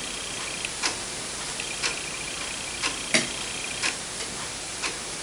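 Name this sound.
clock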